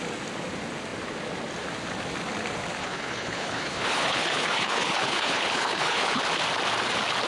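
Water from a rock fountain's jets splashing into its basin, a steady rushing spray that gets much louder and brighter about three and a half seconds in.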